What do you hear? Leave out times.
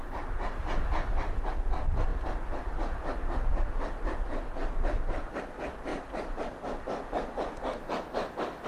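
Canadian National 2-8-2 Mikado No. 3254's steam whistle blowing the grade-crossing signal.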